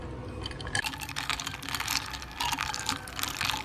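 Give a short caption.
Ice cubes clinking and rattling against a glass jar of iced chocolate milk as the drink is stirred with a straw, in two spells of rapid clicks with a short pause between.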